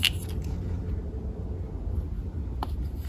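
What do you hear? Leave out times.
Small clicks and rustles of metal and rubber shifter parts being handled and fitted together by hand during reassembly of a manual-gearbox shifter.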